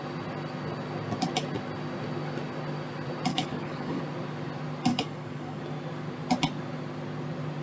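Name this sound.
computer mouse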